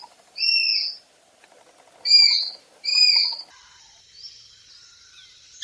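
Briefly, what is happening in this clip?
Besra (Accipiter virgatus) calling.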